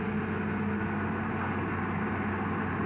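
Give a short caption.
Hitachi Zaxis 200 hydraulic excavator's diesel engine running steadily as the machine digs, its note shifting a little as the load changes.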